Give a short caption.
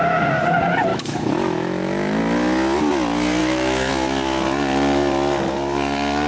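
Competition slalom car's engine revving up and down over and over as the car weaves between the gates.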